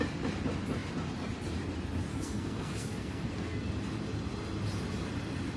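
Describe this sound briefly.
Double-stack intermodal well cars rolling past: a steady rumble of steel wheels on rail.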